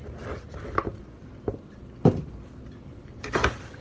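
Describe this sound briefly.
Raw green banana slices being scooped up and handled on a plastic cutting board: about ten irregular light knocks and clatters.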